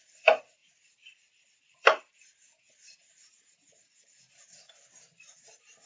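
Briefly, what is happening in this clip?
Whiteboard being wiped with a hand-held eraser: faint rubbing and scuffing on the board, broken by a dozen or so short sharp knocks and taps as the eraser strikes the board.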